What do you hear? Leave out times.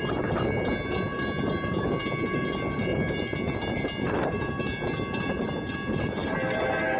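Railroad crossing warning bell ringing steadily with the crossing activated for an approaching train.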